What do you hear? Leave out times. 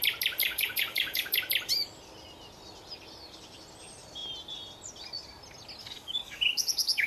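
Common nightingale singing.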